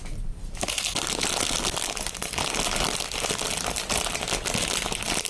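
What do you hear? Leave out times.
Clear plastic zip-lock bags and small snack packets crinkling and rustling as they are handled and pressed together. The crinkling is dense and crackly, with a few brief pauses.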